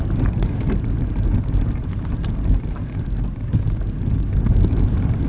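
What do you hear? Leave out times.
Riding noise from a mountain bike in motion: steady rumble and wind buffeting on the microphone, broken by scattered small clicks and rattles.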